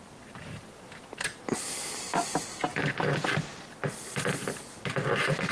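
Handling noise from a 1/5-scale plastic RC truck chassis being moved and lifted on a workbench: a run of light clicks and knocks with rubbing, starting about one and a half seconds in.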